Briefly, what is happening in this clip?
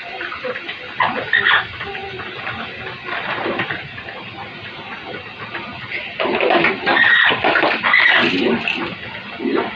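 Amazon parrot making soft, scattered sounds while moving and flapping its wings.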